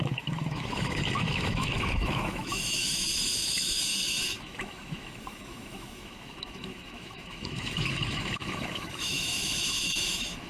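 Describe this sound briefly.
A scuba diver's regulator breathing underwater.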